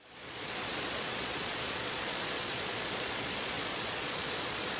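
Steady hiss of a Diamond DA42 cockpit in flight, heavy in the treble with a thin high whine running through it, fading in over the first half second.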